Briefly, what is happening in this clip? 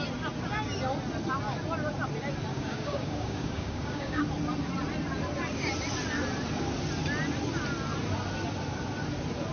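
Busy street ambience: a steady rumble of road traffic under the scattered chatter of a crowd of people.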